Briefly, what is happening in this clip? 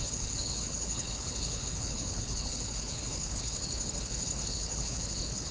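Insects chirping in the grass.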